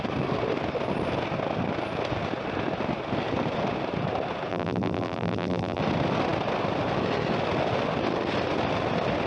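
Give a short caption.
Wind rushing over the camera's microphone on a moving motorcycle, a steady crackling rush with no clear engine tone.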